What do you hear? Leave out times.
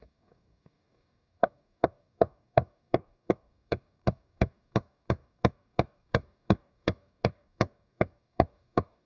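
Hatchet striking wood: a few scattered knocks.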